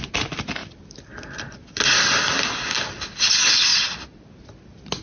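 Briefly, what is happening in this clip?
A foil ingredient sachet crinkling in the hands and being torn open.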